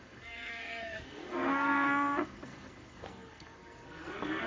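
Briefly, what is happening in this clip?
An animal calling.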